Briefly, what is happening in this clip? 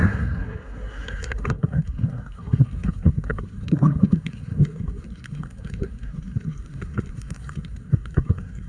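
Water heard through a camera's microphone underwater: a muffled, steady low rumble with gurgling and scattered clicks.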